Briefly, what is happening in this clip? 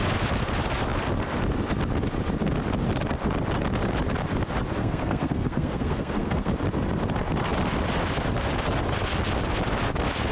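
Racing kart's engine running at speed, with heavy wind noise on the onboard microphone.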